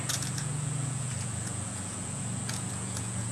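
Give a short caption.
A few scattered light clicks and taps from fingers handling a paper gasket and the small steel studs on a model steam engine's cylinder, over a steady low hum and a constant high-pitched whine.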